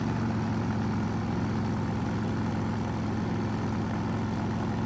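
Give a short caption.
Westinghouse iGen 4500 inverter generator just after its push-button start.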